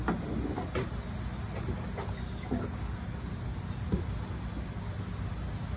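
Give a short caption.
A steady high-pitched insect trill, with a few faint clicks and knocks scattered through it.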